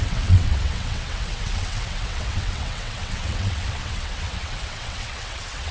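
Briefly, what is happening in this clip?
Steady rain with rolling thunder. A low rumble dies away.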